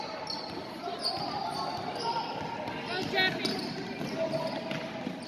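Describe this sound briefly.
Basketball bouncing on a hardwood gym floor, with short high squeaks and the shouts and cheers of spectators and players in a large gym.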